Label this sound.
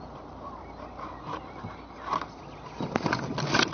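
twigs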